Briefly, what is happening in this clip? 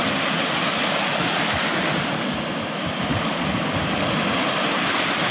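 Surf breaking and washing up a sandy beach.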